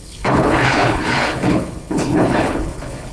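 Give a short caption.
Food sizzling on the hot cast-iron plate of a gas grill.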